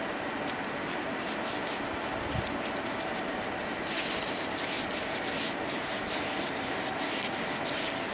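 Paintbrush bristles scrubbing paint onto a rough brick wall: short scratchy strokes, faint at first, then a louder run of about three strokes a second from about halfway in.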